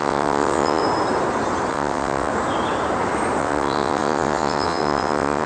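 Outdoor ambience: several faint, short, high bird chirps scattered over a steady low rushing background.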